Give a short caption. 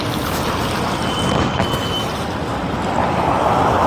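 Street traffic.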